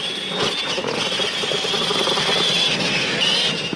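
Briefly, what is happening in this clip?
Radio-controlled monster trucks running on a dirt track: a steady high motor whine over tyre and chassis rattle.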